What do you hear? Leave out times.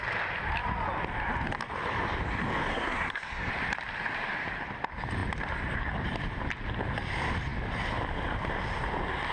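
Ice hockey skate blades scraping and carving the ice, heard close up from a skating player's camera, with occasional sharp clacks of sticks and puck. Faint voices of other players can be heard in the rink.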